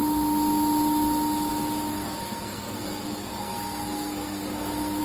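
Low-head water turbine and generator running: a steady hum with a higher whine over a light hiss. The hum drops away about halfway and comes back near the end.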